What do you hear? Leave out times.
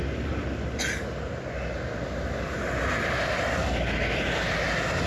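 Motorway traffic: cars passing at speed one after another, each a rush of tyre and engine noise that swells and fades, over a steady hum of more distant traffic.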